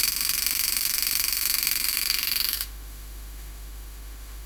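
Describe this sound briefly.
Homemade hand engraving machine driving a 98-degree carbide graver through 304 stainless steel.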